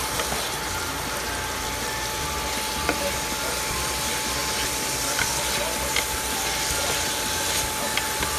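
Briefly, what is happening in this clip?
Meat-alternative beef chunks sizzling in oil and soy sauce in a square nonstick pan, stirred with a silicone spatula that now and then clicks against the pan. A thin steady tone runs underneath.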